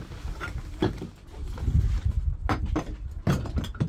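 A few sharp knocks and scrapes of masonry work as mortar and cement blocks are set along the top of a mud-brick wall, over a low rumble of wind on the microphone.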